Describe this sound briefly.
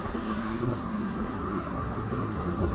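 Electric scooter's motor humming steadily while riding, its pitch drifting up and down a little with speed, over wind buffeting the microphone and a low rumble of tyres on the road.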